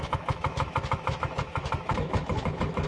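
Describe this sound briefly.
Vintage tractor engine running at a slow, even chug, with rapid regular beats throughout.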